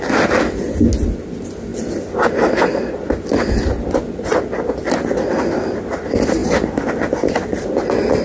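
Fingernail picking and scratching at packing tape on a cardboard box: faint, irregular clicks and scrapes.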